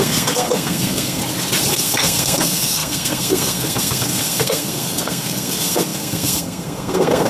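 Dishes being washed at a kitchen sink: tap water running with scattered clinks and knocks of a metal pot and dishes. The water shuts off about two-thirds of the way through, and a few more knocks and clatters follow.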